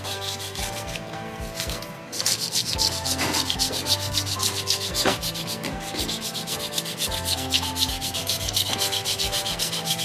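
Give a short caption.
A knife scraping the scales off the skin of a large kue (longtooth grouper) by suki-biki, in rapid, even rasping strokes.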